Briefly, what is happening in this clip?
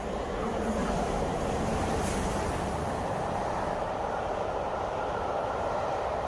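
Steam-hauled passenger train running through a station at speed.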